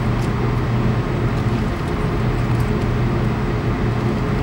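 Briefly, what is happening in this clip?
Steady low machine hum with an even drone, the kind given off by ventilation or equipment running in a workshop.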